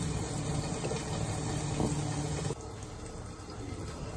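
Chicken liver frying in oil in a covered pan on a gas stove: a steady sizzle under the glass lid, which cuts off abruptly about two-thirds of the way through, leaving quieter room sound.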